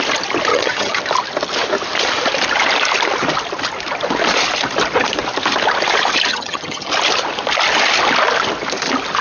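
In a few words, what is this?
water splashing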